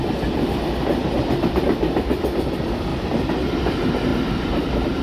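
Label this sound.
freight train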